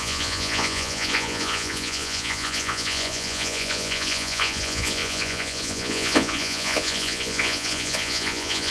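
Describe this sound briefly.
Silicone spatula pressing and smoothing rice salad in a stainless-steel mould: soft scraping with two light knocks, over a steady hiss and faint hum.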